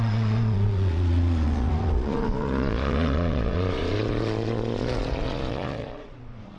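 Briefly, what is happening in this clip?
Porsche 911 Turbo's turbocharged flat-six driven hard on a tarmac rally stage, its engine note climbing under acceleration and dropping again several times as it shifts gear and slows for corners.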